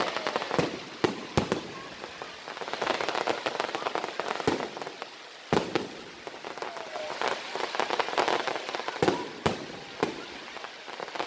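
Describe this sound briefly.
Aerial fireworks bursting one after another: sharp bangs at uneven intervals over long spells of dense crackling from the white crackle shells.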